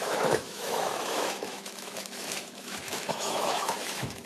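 Packaging crinkling and rustling in irregular bursts as a product box holding a set of floating shelves is opened by hand.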